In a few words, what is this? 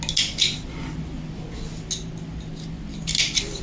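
sewing machine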